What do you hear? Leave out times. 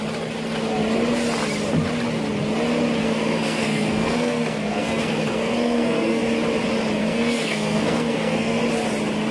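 A forestry harvester's diesel engine and hydraulics running hard while the harvester head feeds and cross-cuts a stem, a steady hum whose pitch wavers up and down with the load.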